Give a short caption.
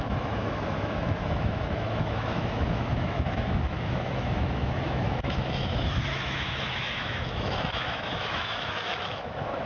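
Wind rushing over the microphone with road rumble and a steady low drone during a fast downhill longboard run.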